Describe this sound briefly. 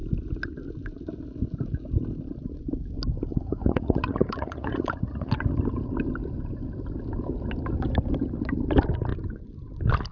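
Water sounds picked up by an underwater camera during a freediver's ascent.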